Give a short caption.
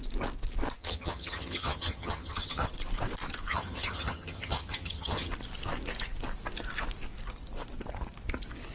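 Close-up eating sounds of cooked whole shrimp being bitten and chewed: a dense run of crisp crunches, crackles and wet chewing.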